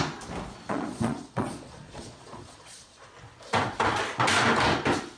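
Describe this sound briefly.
Rummaging: irregular knocks, clatters and rustles of toys and objects being handled.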